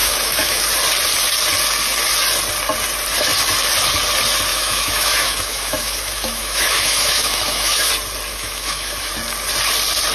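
Chopped onions sizzling in hot oil in a stainless steel pot while being stirred with a wooden spoon; the sizzle rises and falls several times.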